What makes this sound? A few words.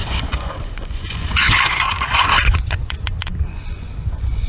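grass rustling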